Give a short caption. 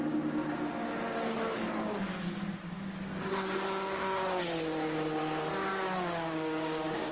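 Racing car engines running hard as the cars pass one after another, each pass a high engine note sliding down in pitch, with level stretches and rising revs between.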